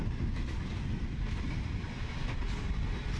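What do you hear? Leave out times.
Pacific National grain train passing: the four diesel locomotives rumble by.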